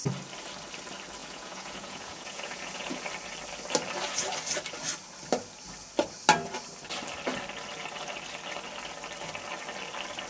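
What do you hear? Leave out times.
Fish and ridge gourd curry bubbling at the boil in a pan, with a metal spoon clinking and scraping against the pan as it is stirred.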